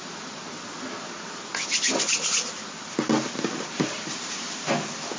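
Hands rolling and pressing a small piece of play dough against a tabletop. About one and a half seconds in there is roughly a second of scratchy rubbing, then a single sharp knock on the table, the loudest sound, followed by a few lighter taps.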